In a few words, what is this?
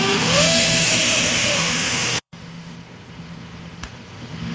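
die grinder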